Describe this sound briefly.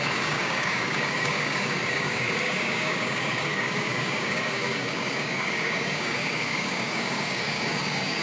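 Model railway trains running on the track.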